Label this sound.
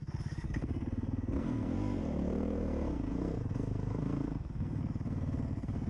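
dirt bike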